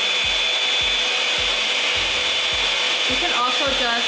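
Revlon One Step Blowout Curls hot-air styling wand running, a steady blowing rush with a constant high whine from its motor.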